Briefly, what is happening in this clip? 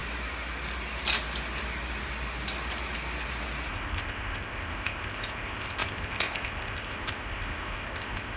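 Light metallic clicks and ticks of a 6 mm hex key being worked in the socket-head bolts of a Wiwa 6:1 pump's lower housing, coming at irregular gaps, over a steady low hum.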